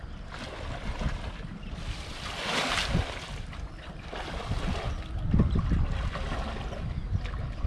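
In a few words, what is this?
water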